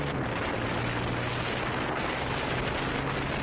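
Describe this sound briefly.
Onboard sound of a Honda CB150F's single-cylinder engine being ridden hard, under heavy wind noise on the microphone.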